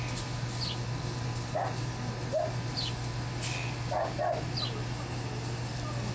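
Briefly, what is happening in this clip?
Dogs barking a few short times.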